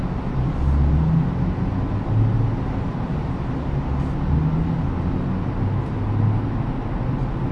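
Steady background rumble with an even hiss, the low rumble swelling and easing slightly, with a few faint ticks.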